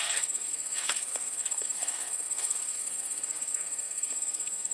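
Steady high-pitched chirring of insects, with a few faint short ticks over it.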